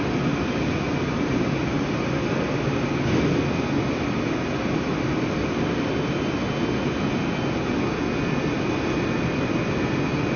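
HDPE blown film extrusion line running: a steady machine drone with a thin, high whine over it. A single sharp knock sounds near the end.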